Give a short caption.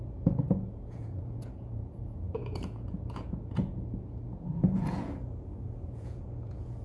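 Latte poured from a bottle over ice into a plastic cup, with scattered sharp clicks and knocks of ice and a metal straw against the cup.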